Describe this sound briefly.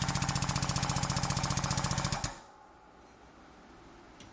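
Air-over-hydraulic bottle jack on a shop press.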